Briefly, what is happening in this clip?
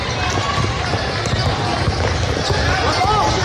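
Live basketball play on an indoor sport-tile court: a basketball bouncing as it is dribbled, short high sneaker squeaks now and then, and indistinct calling from players and spectators.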